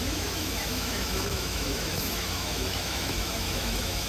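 A faint voice in the background over low room noise, with one light click about two seconds in.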